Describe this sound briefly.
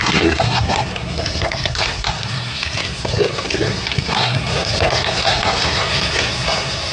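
Dense, irregular crackling and clicking over a low, steady rumble.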